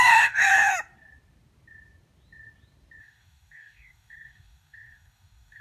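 A wild junglefowl rooster crows once, a short crow that ends about half a second in. Then a faint high peep at one steady pitch repeats about every half second.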